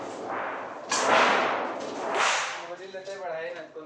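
Large steel sheets being handled and shifted: a series of loud, sharp-edged swishing, rattling noises, the loudest about a second in. A brief voice-like sound follows near the end.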